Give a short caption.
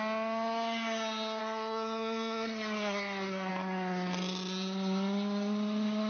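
Go-kart engine running hard and continuously.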